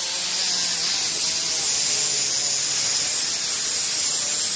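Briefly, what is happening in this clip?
Circular saw with a DeWalt diamond blade cutting through asphalt: a loud, steady high whine over grinding, running without a break.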